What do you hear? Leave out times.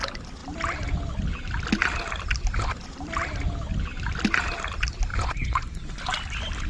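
Shallow water sloshing and splashing as a person wades through it.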